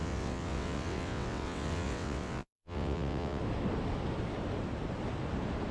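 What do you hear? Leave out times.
Ocean surf breaking and washing over a rock ledge, with wind buffeting the microphone.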